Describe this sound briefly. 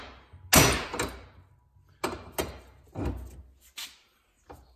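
Hammer blows on a steel socket used as a driver, knocking the old front axle bearing out of a Yamaha Grizzly 660 front knuckle clamped in a bench vise.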